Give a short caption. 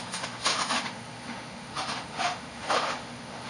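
Someone moving about and handling things: scattered knocks, clicks and rustles in several short clusters, over a faint steady hum.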